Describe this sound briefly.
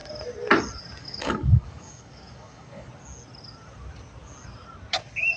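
Birds chirping: short high chirps repeat throughout.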